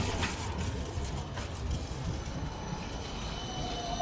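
Amsterdam tram running on its rails, a steady rumble with a whine that falls in pitch near the end.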